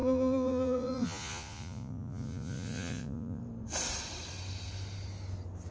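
A cornered tortoiseshell cat in a wire trap making defensive threat sounds: a long, low, steady yowl that drops off sharply just under one and a half seconds in, then two sharp hisses, with a low growl in between and after. These are the sounds of a frightened, aggressive cat.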